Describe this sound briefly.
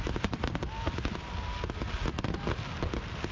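Aerial fireworks display.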